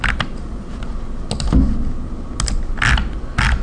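Computer mouse clicking and its scroll wheel ratcheting as a web page is scrolled down: a handful of separate, irregularly spaced sharp clicks.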